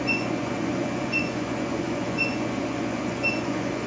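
Induction heater running while heating a small part in its coil: a steady hiss with a short, high beep repeating about once a second.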